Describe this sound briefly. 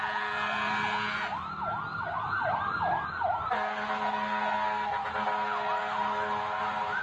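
Fire truck sirens, more than one at once, sounding continuously.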